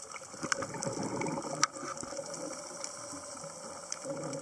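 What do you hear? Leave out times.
Underwater sound on a scuba dive.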